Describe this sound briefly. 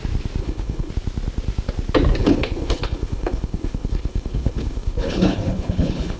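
Domestic sewing machine stitching through fabric at a steady, rapid pace, the needle strokes following one another evenly.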